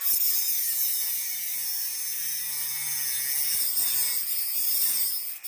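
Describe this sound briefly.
Handheld rotary tool with a cut-off wheel cutting through a stainless steel butter knife: a steady high-pitched motor whine with a grinding hiss, its pitch wavering as the wheel bites into the metal.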